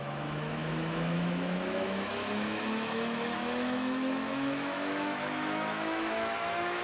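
Nissan Skyline R33's turbocharged RB25DET straight-six at full throttle on a chassis dyno, its pitch rising steadily for several seconds as the revs climb through a power run.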